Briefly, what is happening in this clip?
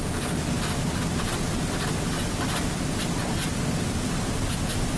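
Felt tip of a Sharpie marker drawing on paper: a quick run of short, faint scratching strokes.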